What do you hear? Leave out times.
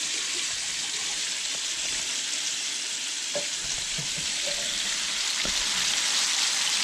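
Flour-dredged burbot pieces frying in hot oil in a cast-iron skillet.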